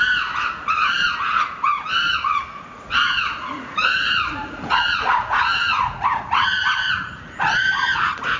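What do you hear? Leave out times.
Chimpanzees calling.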